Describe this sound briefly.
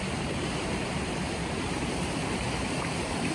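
Steady rush of a shallow rocky creek running over stones.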